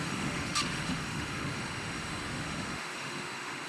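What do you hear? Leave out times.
Shantui DH17C2 bulldozer's diesel engine running steadily while working, its low sound shifting a few times.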